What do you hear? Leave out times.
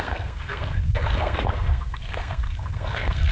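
Feet wading through shallow lake water.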